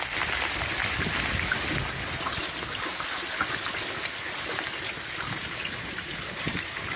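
Rainwater trickling steadily through a rain-catchment system of downspout diverter, PVC pipe and IBC tote, with scattered drips.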